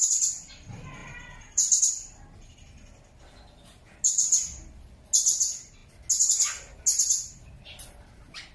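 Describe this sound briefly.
Blue-crowned hanging parrot (serindit) calling: short, very high-pitched chirps repeated in quick runs of several notes, with short pauses between the runs.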